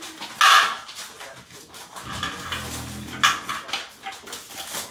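Puppies playing: a sharp yip about half a second in, a low growl a little past the middle and another short yip near the end, with light scuffling and clicks throughout.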